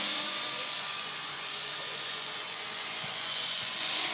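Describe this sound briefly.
HK-450 electric RC helicopter in flight: the whine of its motor and gears and the whoosh of the main rotor.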